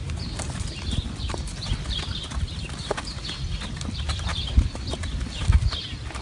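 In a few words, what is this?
horse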